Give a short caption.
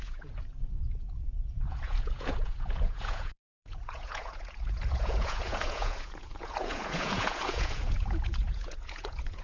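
Shallow muddy water splashing and sloshing as a person wades and gropes through it by hand, over a steady low rumble.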